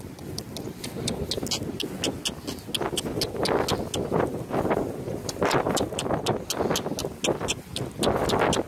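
Wind rumbling on the phone microphone, with a run of quick, evenly spaced clicks, about four a second, starting about a second in.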